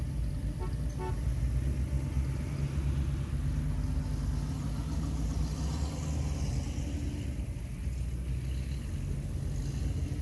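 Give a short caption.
Classic cars driving past in a steady stream, their engines running with a continuous low rumble.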